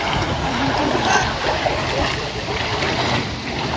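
Shallow sea water sloshing and splashing around the legs of people wading beside an outrigger sailboat, with steady water noise.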